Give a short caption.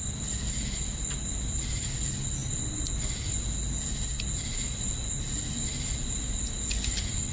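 Night-time insect chorus: crickets chirping steadily in a high, even drone with a faint regular pulse, over a low rumble of background ambience.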